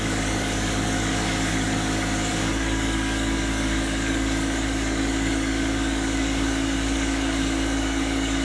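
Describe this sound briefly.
Kubota LX2610 compact tractor's three-cylinder diesel engine idling steadily.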